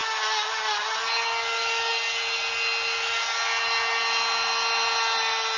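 Dremel rotary tool running at a steady high speed, its whine held at one pitch, with a grinding hiss as the spinning bit works around the small metal wire connectors.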